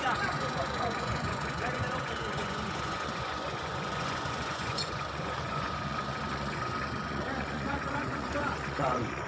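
A Toyota Hilux pickup's engine idles steadily. Men's voices call out about half a second in and again near the end.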